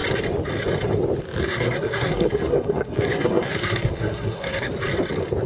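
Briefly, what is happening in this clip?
Bicycle-mounted camera picking up the ride: a steady rumble with continual rattling from the bike and camera mount rolling over packed dirt, and wind buffeting the microphone.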